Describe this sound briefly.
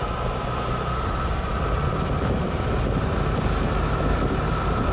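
A vehicle engine running steadily under load, a low drone with a constant high whine over it.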